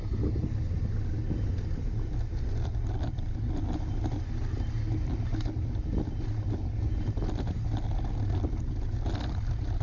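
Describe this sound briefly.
Mountain bike descending a dirt trail at speed, heard from a camera mounted on the bike: a steady low rumble of wind and tyre noise, with frequent clicks and rattles from the bike jolting over the rough ground.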